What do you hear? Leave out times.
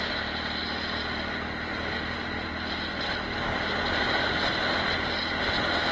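Apollo RX250 supermoto's 250 cc engine running under way, mixed with wind and road noise on a helmet-mounted camera.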